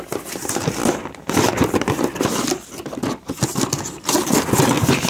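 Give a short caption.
Brown paper grocery bags crinkling and rustling as they are handled, with scattered clicks and knocks, in irregular spells.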